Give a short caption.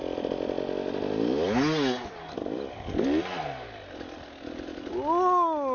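Dirt bike engine running, mostly at a steady idle, with several sharp throttle blips that rise and fall in pitch as the bike is hopped up onto a log.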